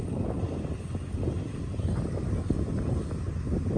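Kubota DC-105X combine harvester's diesel engine running steadily under load as it cuts rice, a low drone mixed with wind buffeting the microphone.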